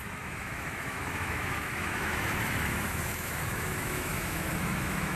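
Road traffic noise, with engines rumbling and tyres hissing, growing louder about one and a half seconds in as vehicles pass close by.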